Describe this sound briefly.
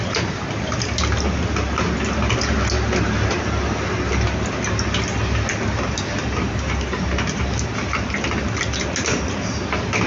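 An apple being rubbed by hand in a plastic water scoop of water: faint, irregular small clicks and taps of the fruit and fingers against the plastic.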